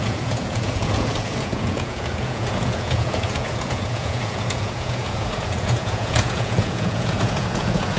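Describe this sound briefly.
H0-scale model steam locomotive running along the layout track: a steady low hum from its electric motor and drive, with scattered sharp clicks of the wheels on the rails.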